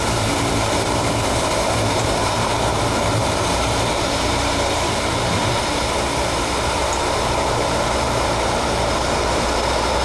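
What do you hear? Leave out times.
Turboprop engines of de Havilland Canada DHC-6 Twin Otter floatplanes running steadily.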